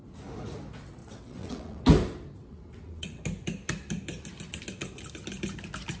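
A fork beating eggs in a small bowl, its tines clicking rapidly against the bowl from about three seconds in. Before that, one loud thump about two seconds in.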